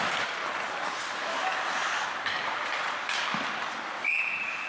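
Ice hockey play: skates scraping on the ice and a few sharp stick-and-puck knocks, then a referee's whistle blown once and held for most of a second, about four seconds in.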